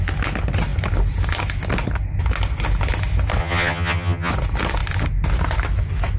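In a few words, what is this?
plastic bag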